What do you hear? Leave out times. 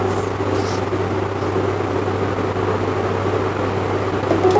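Steady low background hum with faint even noise, and no speech.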